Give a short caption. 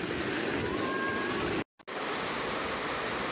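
Heavy rain pouring down in a steady, dense hiss of a downpour.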